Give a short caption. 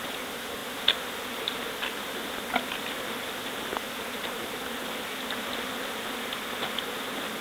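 Steady buzzing of insects, with a few scattered sharp clicks.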